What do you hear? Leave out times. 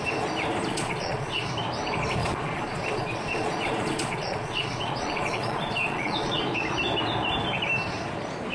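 Garden birds calling and chirping.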